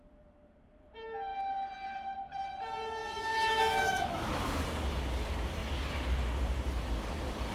enregistré prés de lautoroute A10